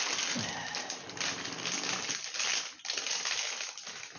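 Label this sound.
plastic packaging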